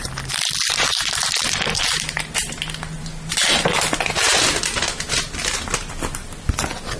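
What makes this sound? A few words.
foil wrapper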